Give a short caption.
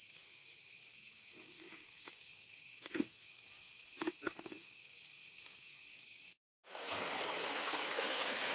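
Shallow creek water rushing and splashing steadily around a wader's feet, under a continuous high-pitched hiss.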